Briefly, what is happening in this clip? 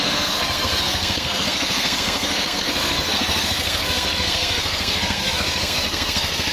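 Single-cylinder stationary diesel engine running steadily, belt-driving a homemade circular saw that rips through coconut-palm timber.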